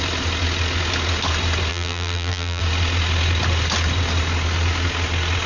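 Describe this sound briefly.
A tractor engine runs steadily, driving a Calderoni FPS55 under-row rotary tiller as it churns soil, with a few sharp clicks scattered throughout.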